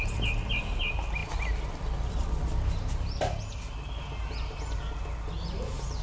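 A small bird chirping, a quick run of about six short notes near the start and a few more calls later, over a low steady hum. A single sharp click about three and a half seconds in.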